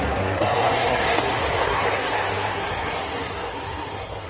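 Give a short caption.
Four turboprop engines of a Lockheed C-130J Super Hercules running at high power.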